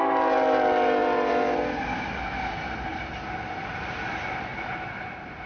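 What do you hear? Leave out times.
Union Pacific diesel locomotives passing close, the lead unit blowing a long, loud multi-tone air horn blast whose pitch sags slightly as it goes by.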